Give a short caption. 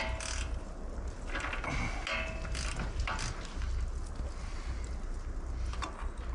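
Hand tools clicking and clinking on metal as a portable generator's engine is worked on.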